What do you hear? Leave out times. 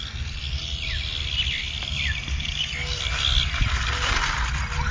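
Outdoor ambience: wind rumbling on the microphone.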